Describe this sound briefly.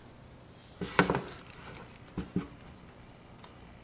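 Light knocks and clicks of things being handled, about six spaced irregularly.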